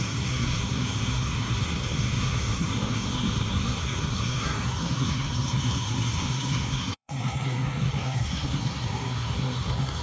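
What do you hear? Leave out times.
Bizon Rekord combine harvester running steadily, a constant loud engine drone.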